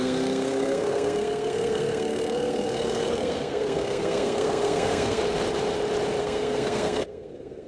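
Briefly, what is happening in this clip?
Motorcycle engine heard from on board, accelerating with its pitch rising in steps, under heavy wind and road noise in a tunnel.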